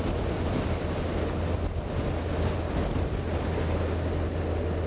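Motorcycle riding at steady road speed: wind rushing over the microphone with the engine's low drone running evenly underneath.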